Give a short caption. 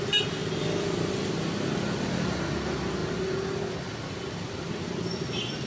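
A motor vehicle's engine running over road noise.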